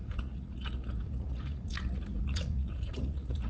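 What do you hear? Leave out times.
Close-miked chewing of soft soup foods (meatballs, crab sticks and shrimp), with many short mouth clicks scattered throughout over a steady low rumble.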